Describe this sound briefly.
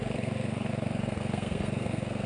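Freshly rebuilt Tecumseh HSK70 7 hp single-cylinder four-stroke snowblower engine running steadily and loudly after being pull-started.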